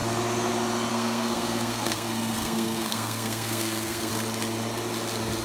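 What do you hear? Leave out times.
Corded MacAllister 35 cm electric lawn mower.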